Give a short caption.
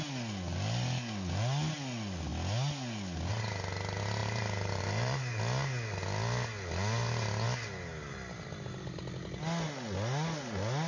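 Chainsaw cutting wood, its engine revving up and down over and over as the throttle is worked.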